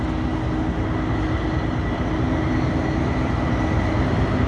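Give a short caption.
Freight train passing over a level crossing.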